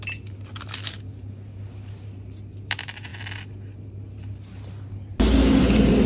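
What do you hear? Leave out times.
A coin scratching the coating off a scratchcard on a hard counter. Scattered light scrapes and clicks over a low hum come first.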